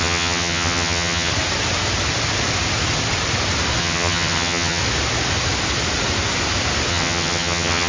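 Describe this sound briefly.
Small waterfall pouring over a rock ledge and splashing into the pool below: a steady, unbroken sound of falling water.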